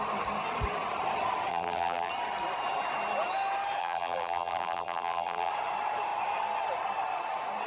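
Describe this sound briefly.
Baseball stadium crowd cheering and chattering, a steady wash of many voices, with a few longer held shouts rising above it.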